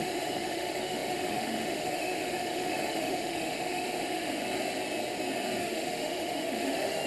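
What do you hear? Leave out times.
Stainless-steel Shop-Vac wet/dry vacuum running steadily, its hose nozzle drawing air over a cat's fur. A loud, even whoosh that holds without a break.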